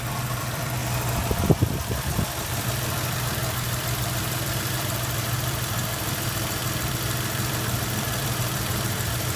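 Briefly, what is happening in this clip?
Toyota 3VZ-E 3.0 V6 idling steadily, with a strange noise in the intake that the owner is trying to trace.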